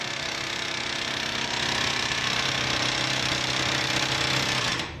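Mechanical file-cutting machine running, its chisel hammering rapidly and steadily into a steel file blank to cut the teeth. The steady clatter drops to a quieter level about five seconds in.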